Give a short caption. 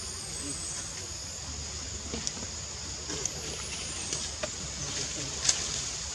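Steady outdoor background noise: a low rumble under an even high-pitched hiss, with a few faint clicks.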